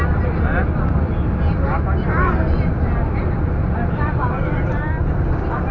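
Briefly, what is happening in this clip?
Steady low rumble of a moving bus heard from inside the cabin.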